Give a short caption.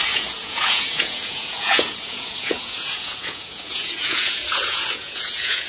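A jet of water from a hose spraying onto concrete stairs, washing off wet volcanic ash: a steady hiss and splatter that swells and fades as the jet moves across the steps.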